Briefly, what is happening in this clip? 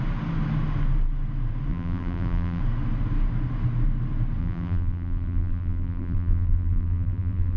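Heavy wind noise over the microphone of a fast-moving car, with the Mercedes-AMG A45's turbocharged four-cylinder engine heard faintly underneath, its note rising and falling with the throttle, and rumble from a very rough road surface.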